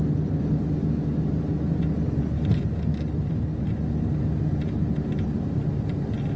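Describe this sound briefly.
Steady engine drone and road rumble from inside a moving minivan, with the engine's pitch shifting slowly as the speed changes.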